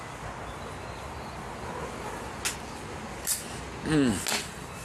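A briar tobacco pipe being relit with a metal flip-top lighter over a steady low background hiss, then sharp clicks about three and a half and four and a half seconds in, with a short sound dropping in pitch between them.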